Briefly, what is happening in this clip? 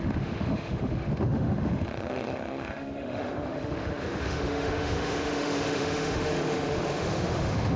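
The ZDZ 80 single-cylinder two-stroke gasoline engine of a 33% RC CAP 232, turning a 26x10 prop, runs at a steady pitch in flight.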